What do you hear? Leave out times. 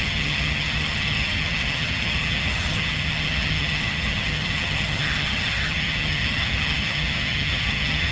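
Steady drone of a car driving along the road: a low tyre and engine rumble with a hiss above it, unchanging in level.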